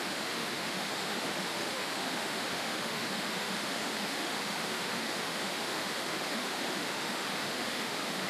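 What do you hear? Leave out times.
Waterfall running high after days of heavy downpours, whitewater pouring over rock ledges: a steady, unbroken rushing hiss.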